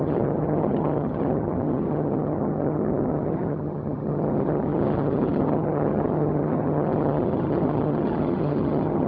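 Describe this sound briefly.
Wind from a paraglider's flight buffeting a handheld camera's microphone.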